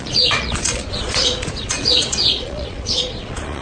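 Small birds chirping faintly, short falling chirps repeated every half second or so, with a few faint clicks.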